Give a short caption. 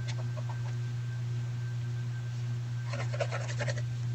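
A paintbrush scrubbing quickly back and forth on paper.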